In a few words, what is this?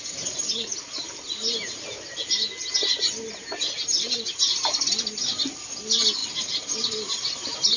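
dove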